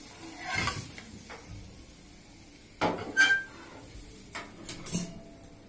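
A few scattered clinks and knocks of a metal spatula, pan and plate as a cooked dosa is moved from the pan onto a plate, the loudest about three and a half seconds in with a brief ring.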